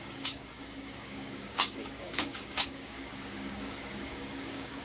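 Four short, sharp clicks or cracks, the last three within about a second of each other, over a steady low hum.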